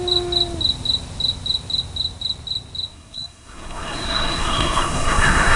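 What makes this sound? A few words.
crickets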